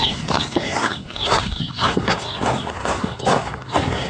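Footsteps crunching on gravel, about two steps a second.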